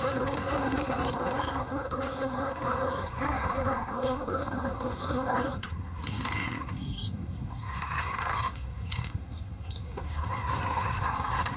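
A flying insect buzzing close by, a steady wavering hum that cuts off about five and a half seconds in. Light clicks and rustles of ducklings pecking feed from a metal bowl go on through the rest.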